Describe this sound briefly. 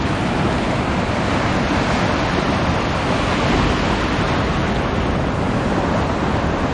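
Ocean surf breaking and washing in a continuous rush, with wind rumbling on the microphone.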